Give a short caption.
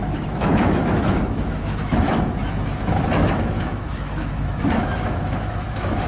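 Tractor towing a high-sided silage trailer along a rough forest track: a steady low engine drone, with the trailer body rattling and knocking over bumps and branches cracking and scraping.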